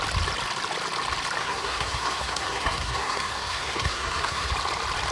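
Steady rushing outdoor background noise, even and continuous, with uneven low rumbles underneath.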